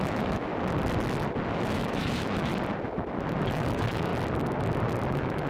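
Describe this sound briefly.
Loud wind buffeting the microphone of a helmet camera on a mountain bike riding fast downhill, mixed with the rumble of knobby tyres rolling over gravel.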